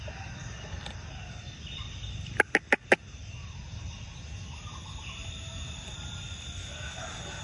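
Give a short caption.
Birds calling faintly and repeatedly over a steady low rumble.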